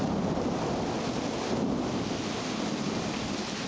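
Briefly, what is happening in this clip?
Steady rain falling throughout.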